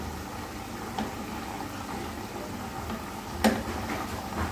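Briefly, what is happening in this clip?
Chicken pieces deep-frying in oil on low heat.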